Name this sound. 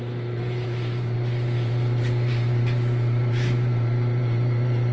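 motor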